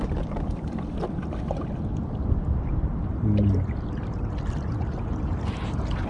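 Seawater lapping and sloshing against the boulders of a rock breakwater, a steady washing sound, with a brief low voice just before three and a half seconds in.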